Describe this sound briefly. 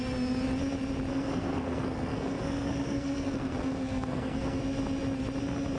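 3DR Iris+ quadcopter's four electric motors and propellers heard from its onboard camera, a steady loud whirring hum.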